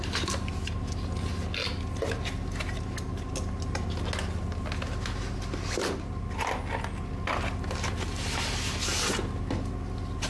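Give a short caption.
Cardboard CPU-cooler box being opened and unpacked by hand: scattered taps, clicks, scrapes and rustles of cardboard, with a steady low hum underneath.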